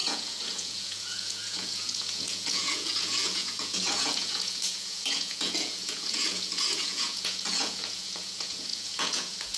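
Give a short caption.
Chopped onion, garlic and coriander frying in hot mustard oil in a kadai, sizzling steadily, with a steel ladle stirring and clinking against the pan.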